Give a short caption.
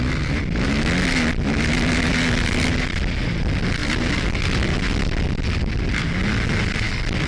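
Kawasaki KX250F's four-stroke single-cylinder motocross engine revving hard, its pitch climbing and dropping again and again as the rider works through the gears, heard from the rider's helmet camera with heavy rushing noise.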